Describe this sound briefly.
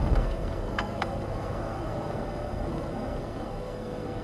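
Car engine and road noise heard inside the cabin.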